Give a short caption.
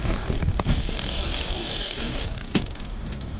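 A fishing reel clicking and rattling, with wind rumbling on the microphone and several sharp knocks of gear being handled on a boat.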